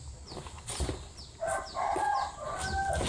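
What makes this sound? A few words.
chicken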